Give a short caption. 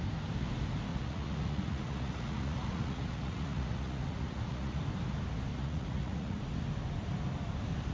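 Heavy ocean surf breaking and washing as a steady low noise, mixed with wind buffeting the microphone.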